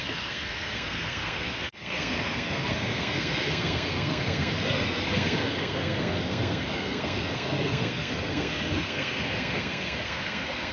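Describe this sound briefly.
Steam-hauled Nilgiri Mountain Railway train running downhill, heard from aboard a carriage: a steady, even running noise.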